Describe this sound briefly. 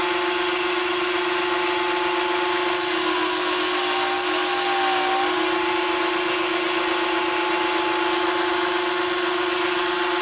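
Belt grinder running with a steady hum and whine while a thin wooden template is sanded against the abrasive belt.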